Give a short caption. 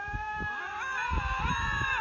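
Canada lynx yowling.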